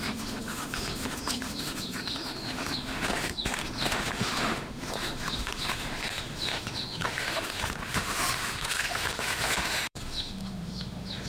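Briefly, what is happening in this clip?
Hands rubbing and squishing a salted, sauce-coated whole fish in a plastic basin: a steady run of wet slaps, squelches and clicks. Short falling bird chirps repeat throughout.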